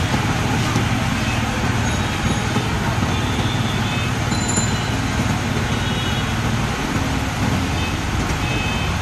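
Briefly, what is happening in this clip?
Steady street traffic noise, with faint voices in the background.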